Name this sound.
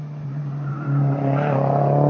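rally car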